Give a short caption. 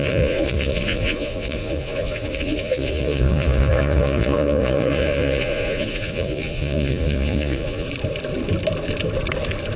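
Scuba diver's regulator breathing heard underwater through the camera housing.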